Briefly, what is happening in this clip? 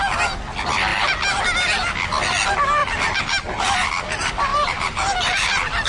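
A flock of flamingos honking.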